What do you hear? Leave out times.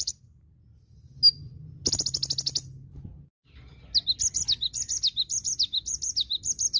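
Cinereous tit (gelatik batu) singing.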